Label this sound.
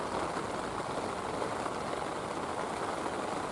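rain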